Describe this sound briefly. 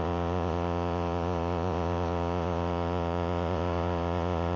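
Suzuki GSX-R150's single-cylinder four-stroke engine held at high revs under full throttle, a loud, steady drone at almost constant pitch.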